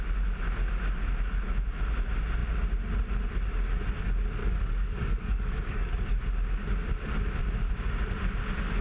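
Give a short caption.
On-board sound of a Kawasaki Versys 650 parallel-twin ridden at steady road speed: wind rushing over the microphone with the engine running underneath, a deep, even rumble that does not let up.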